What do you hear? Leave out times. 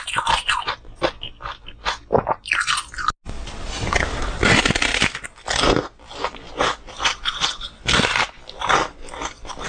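Hard ice being bitten and chewed close to the microphone: dense, irregular crunching throughout.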